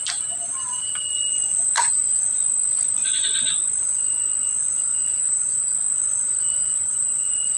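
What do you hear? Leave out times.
Steady high-pitched drone of insects with scattered bird chirps.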